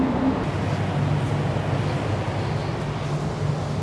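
Steady low hum of a yacht transporter ship's engines and machinery under a constant rushing noise, as heard on deck at sea.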